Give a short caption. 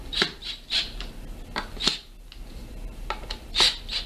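Cordless drill driving screws down into a wooden banjo rim in many short bursts, one after another, tightening the screws until the rim closes fully on the head.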